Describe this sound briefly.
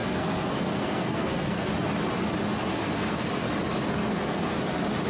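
Steady cockpit noise of an Airbus A330-300 on final approach: a constant rush of air and engine hum with a low drone, unchanging throughout.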